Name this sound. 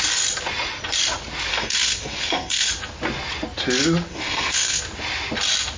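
ratchet wrench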